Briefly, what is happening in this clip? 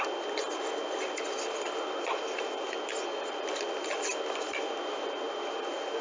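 Playing cards being handled: flicked through in the hand and laid down, giving scattered sharp snaps and clicks of card stock.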